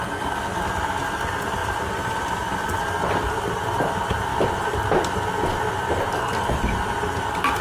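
KitchenAid Classic stand mixer running steadily, its flat beater churning soft butter and thick cheese spread in a stainless steel bowl, with a few short knocks scattered through the hum.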